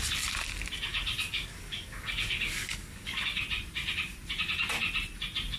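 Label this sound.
animal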